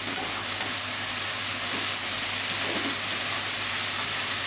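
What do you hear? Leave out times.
Diced chicken, onion and corn sizzling steadily in a frying pan as they are stir-fried.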